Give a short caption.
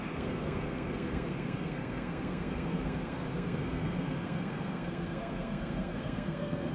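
Seoul subway train on the station track.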